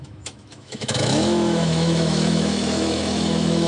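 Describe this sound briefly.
A few short clicks.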